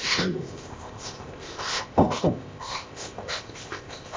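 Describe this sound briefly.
Handling noises from a resin printer vat wrapped in a heater band being turned over in the hands: soft rubbing and light taps.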